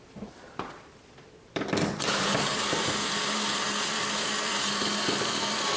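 A few light clicks, then about two seconds in a cordless power screwdriver with a nut-driver bit starts and runs steadily with a constant hum, spinning a nut off its stud.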